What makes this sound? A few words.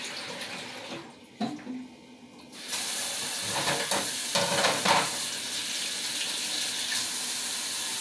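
sink tap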